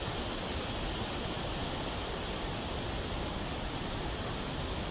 Vrångö, poplars whistling
Not more than wind in the leaves of this quiet islands poplar trees. Passively induced silence.